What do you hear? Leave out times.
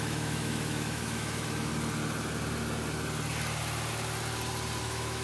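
Cessna 172's piston engine and propeller droning steadily in flight, heard from inside the cabin.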